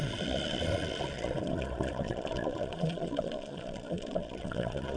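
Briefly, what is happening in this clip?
Scuba diver breathing through a regulator underwater.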